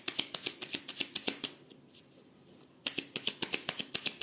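A deck of divination cards being shuffled by hand: quick runs of light card snaps, several a second. They pause for about a second midway, then start again.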